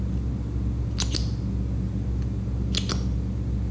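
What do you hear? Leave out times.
Light, sharp clicks and taps of a small plastic squeeze tube with a lipstick-shaped cap being handled and squeezed over a dish of slime.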